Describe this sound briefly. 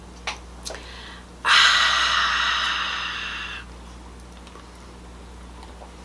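A woman's long, breathy, satisfied 'ahh' exhale after a sip of cold soda through a straw.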